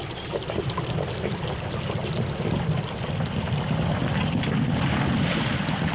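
Chevrolet Colorado ZH2 fuel-cell truck crawling over a rocky creek bed: a low rumble of tyres on rock with small knocks of stone, growing louder as it comes closer. There is no engine note, the fuel-cell drive being nearly silent.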